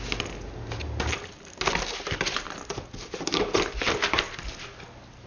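A 12-week-old Shetland sheepdog puppy rummaging in a cardboard box: a run of crackling, scraping and crunching cardboard noises. It is busiest from about one and a half to four seconds in, then dies away.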